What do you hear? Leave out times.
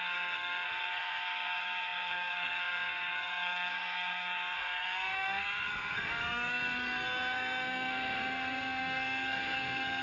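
Jett .90L two-stroke glow engine of an RC model plane running at high throttle, a loud high-pitched whine heard up close from a camera on the airframe.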